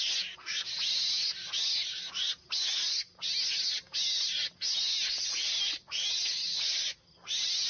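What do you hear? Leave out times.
Mongoose calling.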